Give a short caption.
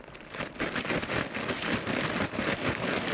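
Salt being sprinkled and worked over freshly caught roach, with a dense, irregular pattering and crackling of grains.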